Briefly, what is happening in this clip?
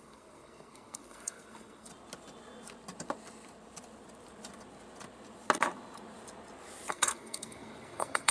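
Small clicks, taps and metallic rattles of a circuit board, wires and a sheet-metal amplifier chassis being handled.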